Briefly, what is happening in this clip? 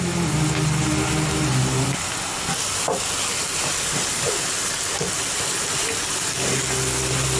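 Diced carrots, peas and corn sizzling in a granite-coated pan while a wooden spoon stirs them.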